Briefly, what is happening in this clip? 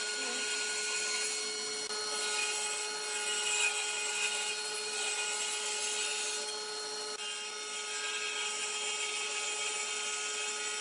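Table saw on a combination woodworking machine running and ripping thin wooden strips from a board: a steady motor hum under the noise of the blade cutting wood.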